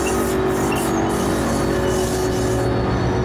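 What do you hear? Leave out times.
New Jersey Transit diesel locomotive and multilevel passenger train running by: a steady diesel engine drone with rail rumble.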